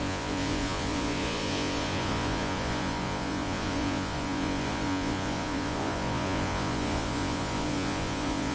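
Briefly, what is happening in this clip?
Kaltenbach WBZ 1500 plate profiling machine running with a steady hum and a pulsing low tone.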